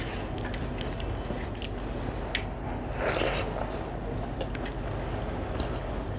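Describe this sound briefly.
Fingers mixing rice with sukto on a plate and mouth chewing: soft squishing and scraping with many small clicks, over a steady low hum.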